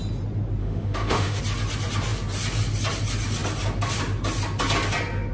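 A series of rubbing, scraping strokes, about one a second, beginning about a second in, over a low steady hum.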